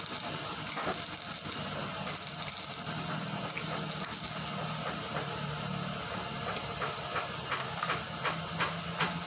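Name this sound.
chipping hammer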